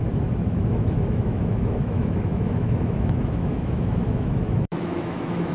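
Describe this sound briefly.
Steady low rumble of a Puyuma Express tilting electric multiple unit, heard from inside the passenger car while it runs.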